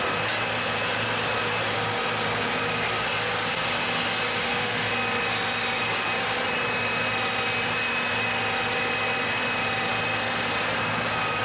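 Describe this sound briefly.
Log truck's diesel engine running steadily, its pitch holding level throughout.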